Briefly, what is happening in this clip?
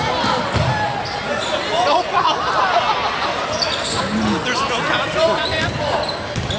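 Basketball dribbled on a hardwood gym floor, a series of low bounces, under spectators' voices in a large gym.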